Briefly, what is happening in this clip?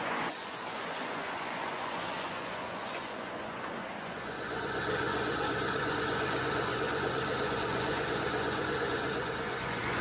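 Road traffic.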